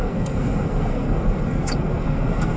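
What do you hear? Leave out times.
Steady low road noise heard from inside a car moving at highway speed: a constant rumble of tyres and engine.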